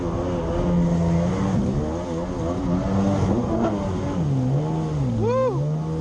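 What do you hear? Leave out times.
Yamaha SuperJet stand-up jet ski engine running hard under throttle, its pitch rising and falling again and again as the throttle is worked.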